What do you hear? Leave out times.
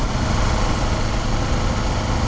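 Kawasaki Ninja 250 (2018) parallel-twin engine running steadily under way. It runs smooth and quiet, without the tapping noise the engine had before its dealer repair.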